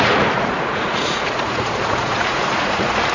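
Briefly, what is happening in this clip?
Aerial firework shells bursting in an irregular series of sharp bangs, with stretches of dense crackling between them.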